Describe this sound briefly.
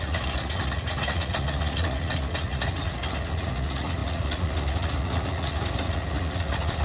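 Engine of heavy farm machinery running steadily with a dense clatter.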